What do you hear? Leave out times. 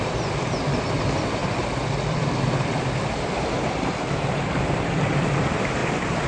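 A rocky river running over boulders and small rapids: a steady rush of water.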